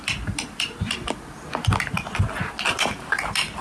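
Handling noise from tablets being moved about: an irregular run of small clicks and taps, several a second.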